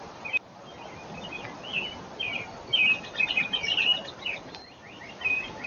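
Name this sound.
songbird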